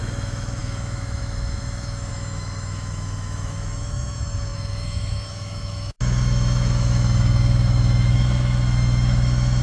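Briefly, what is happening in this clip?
Engine of a Mule shed mover running steadily.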